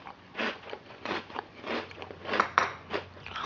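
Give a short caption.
A mouthful of Cap'n Crunch's Red, White and Blue Crunch cereal being chewed.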